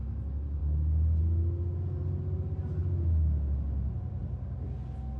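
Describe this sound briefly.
Dennis Trident 2 double-decker bus engine pulling away.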